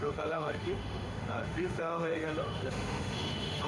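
Voices talking, in several short stretches, over the steady hum of street traffic.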